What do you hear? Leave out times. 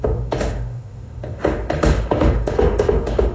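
Plastic squeegee working wet paint protection film on a car mirror cap: a string of short taps and rubs.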